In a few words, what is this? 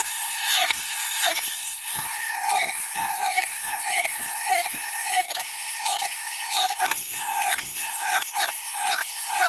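rotary tool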